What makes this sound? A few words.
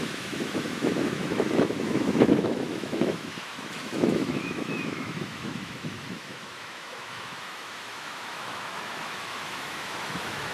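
wind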